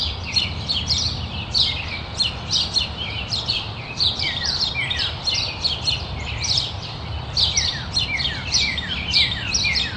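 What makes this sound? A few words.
birds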